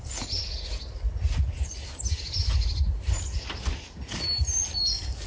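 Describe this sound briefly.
Birds chirping now and then, over soft scraping and low thuds of a hand tool loosening soil in a raised bed.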